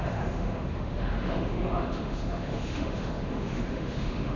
Aarau, Center at night, Schweiz - night1
Walk through the nightly streets of the pedestrian zones of Aarau, not very many people left
Aarau, Switzerland